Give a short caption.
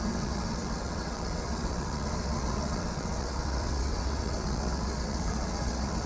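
Caterpillar D7 3T crawler dozer's diesel engine running steadily while the machine travels, its steel tracks clanking and rattling.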